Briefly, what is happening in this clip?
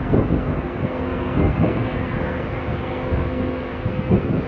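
Boeing 747 jet engines running with a steady droning whine made of several held tones, over a bed of rushing noise, broken by a few brief thumps.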